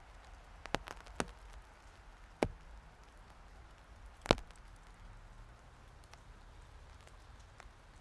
Piatkowo district, path to Marysienki alotments - umbrella at work
rain drops falling from leaves on my umbrella. all kinds of rain sounds. gentle swoosh, small drops, fat drops, trickles, water gurgling in a drain. damp air carries sounds somewhat differently.
województwo wielkopolskie, Polska, European Union